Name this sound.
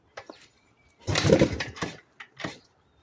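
motorcycle kick-start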